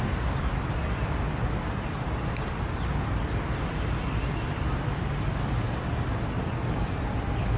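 Steady low outdoor rumble, with a sharp click about two and a half seconds in and a couple of faint high chirps.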